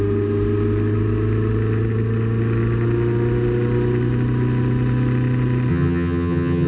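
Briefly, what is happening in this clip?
Motorcycle engine running steadily while cruising in sixth gear.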